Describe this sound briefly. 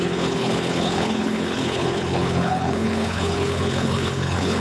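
Long tyre burnout: a sedan's engine held at high revs while its rear tyre spins and smokes against the pavement, the engine pitch holding steady with small steps.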